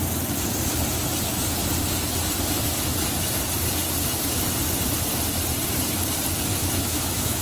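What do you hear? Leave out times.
Antique stationary corn sheller and the engine driving it, running at a steady speed: an unchanging low drone.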